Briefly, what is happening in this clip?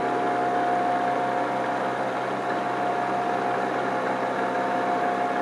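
Vertical milling machine face-milling a metal block with a rose cutter.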